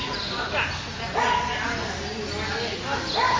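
A dog barking a few times in short, sudden barks, over faint background chatter.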